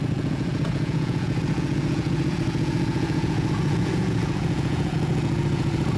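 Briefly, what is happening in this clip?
Two sport-bike engines idling steadily together: a Ducati 1299 Panigale S's 1285 cc L-twin and a Yamaha YZF-R1's 1000 cc inline-four.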